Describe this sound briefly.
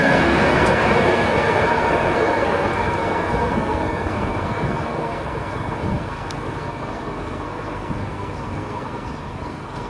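Siemens Vectron electric locomotive and its passenger coaches passing through at speed without stopping.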